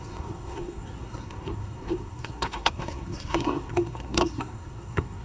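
Scattered light clicks and taps of hands turning and wiggling a threaded line fitting loose on a power steering pump.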